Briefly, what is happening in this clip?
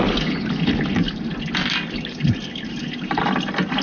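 Scattered light clicks and taps, about a dozen.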